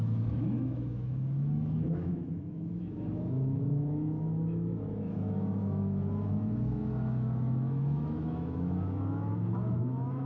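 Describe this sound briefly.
Lamborghini Huracán's V10 engine accelerating away down the pit lane.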